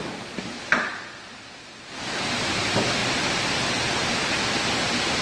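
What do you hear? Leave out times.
A plastic washing-machine tub being handled and turned over.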